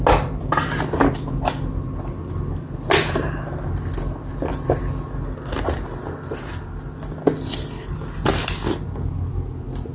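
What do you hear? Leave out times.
Packaging and unboxed items being handled: scattered rustles and sharp clicks and taps.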